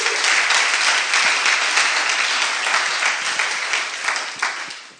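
Audience applauding: many hands clapping in a steady patter that dies away near the end.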